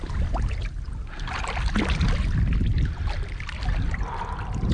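A hooked tope, a small shark, thrashing at the surface beside a kayak, its tail slapping and splashing the water on and off, over a steady low rumble of wind on the microphone.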